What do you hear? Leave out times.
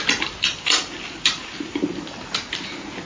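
A person eating a catfish head by hand.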